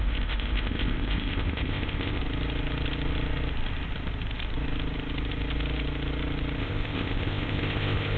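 Honda dirt bike engine running while the bike is ridden, with rattling over rough ground. The engine note holds steady, breaks up briefly about three and a half seconds in, then settles to a steady note again.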